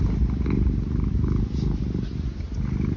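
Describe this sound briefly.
Domestic cat purring steadily while being stroked, a low continuous rumble close to the microphone.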